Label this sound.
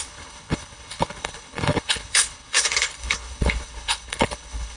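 ticks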